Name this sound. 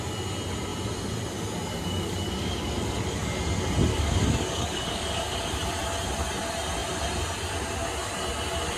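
mixer grinder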